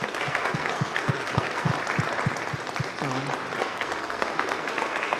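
Congregation applauding: many people clapping together in a steady round of applause.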